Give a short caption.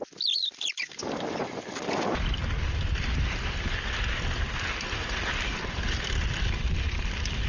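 Mountain bike descending a dry dirt trail.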